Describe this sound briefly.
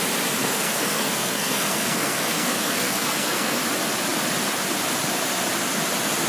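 A tall waterfall pouring down a rock face onto rocks and into a pool: a steady, even rush of falling water.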